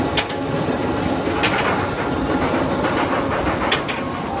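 Bolliger & Mabillard sit-down roller coaster train rolling out of the station and up the chain lift hill with a steady mechanical rumble. Three sharp metallic clanks are spread through it.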